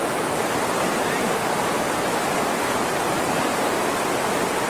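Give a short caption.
Fast, turbulent river rushing over rocks: a steady, unbroken rush of water.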